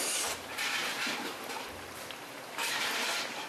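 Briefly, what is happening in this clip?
Ramen noodles slurped loudly from a bowl: one long slurp.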